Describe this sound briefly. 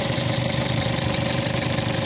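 Fiat car engine idling steadily, heard up close in the engine bay, with a steady high tone running over the engine note.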